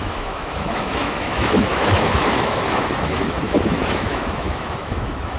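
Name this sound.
wind and waves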